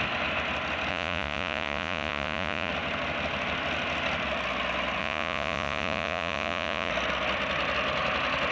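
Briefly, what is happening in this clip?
Six-cylinder gasoline engine of a 1963 Farmall 706 loader tractor running steadily as the tractor drives and turns.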